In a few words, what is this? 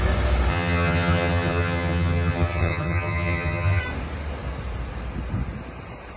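crane engine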